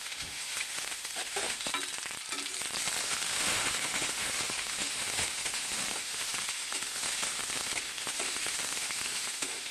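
Sliced onions and bay leaves sizzling and crackling in hot oil in a metal kadhai, with a steel spatula stirring and scraping through them.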